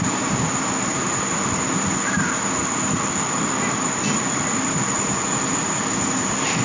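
Steady, unbroken high-pitched insect trill over a faint background hiss, with a soft tick about four seconds in.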